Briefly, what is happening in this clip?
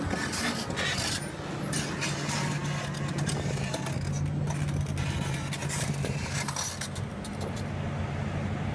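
Liebherr R 984 crawler excavator's diesel engine running with a steady low drone, while its steel tracks clank and scrape as the machine moves.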